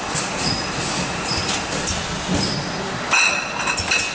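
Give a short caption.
Automatic four-nozzle chocolate-cream filling line running, with a steady mechanical clatter and frequent, irregular sharp clinks of glass jars knocking together on the conveyor.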